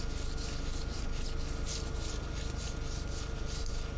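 Baseball cards being flipped through by hand, each card slid off the stack against the next: a run of faint, quick swishes of card rubbing on card.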